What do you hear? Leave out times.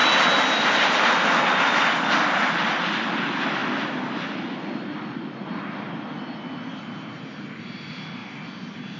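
Gulfstream G200 Galaxy's twin rear-mounted turbofan engines spooling up to takeoff thrust.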